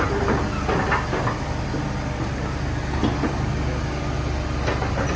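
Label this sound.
excavator engine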